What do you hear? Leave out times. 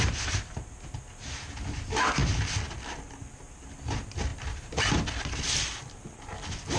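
Utility knife scoring a peel-and-stick vinyl plank along a metal straightedge, with a scratchy scraping and a handful of sharp knocks and clicks.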